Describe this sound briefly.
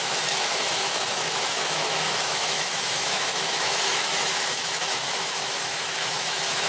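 MIG welding arc burning steadily on a structural steel I-beam: one long, unbroken bead with an even hiss that holds a constant level throughout.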